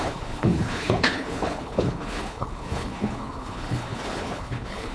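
Footsteps on bare wooden stair treads, heard as irregular knocks and thuds as someone climbs an old staircase.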